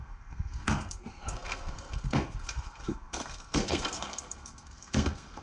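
Long steel bar jabbed by hand into broken concrete, a series of sharp strikes about one every second and a half as it chips and prises chunks off the slab's edge.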